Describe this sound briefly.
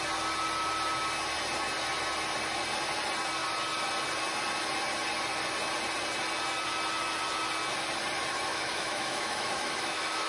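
Handheld hair dryer running steadily, blowing on freshly painted wood to dry the paint: an even rush of air with a faint steady hum from the motor.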